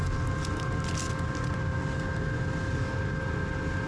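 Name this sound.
plastic wrapper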